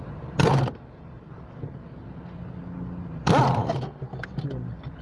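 Two short, loud knocks about three seconds apart, from socket-and-extension work on the clutch pedal bracket under the dashboard, over a steady low hum.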